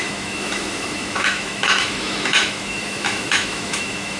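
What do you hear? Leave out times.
Irregular sharp clicks and taps of a small screwdriver and fingers working on a plastic model locomotive's chassis, getting out the tiny screws that hold its speaker.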